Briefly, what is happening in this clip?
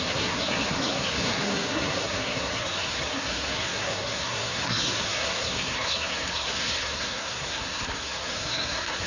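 A steam locomotive tender fills from a water tower spout with a steady rushing noise.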